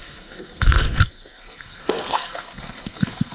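Two heavy thumps close by, about half a second in and half a second apart, over faint water sounds.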